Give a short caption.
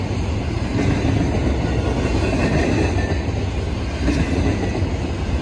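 Loaded freight cars of an intermodal train rolling past at speed: a steady, loud rumble of steel wheels on rail with clickety-clack from the wheels passing over the rail joints and crossing.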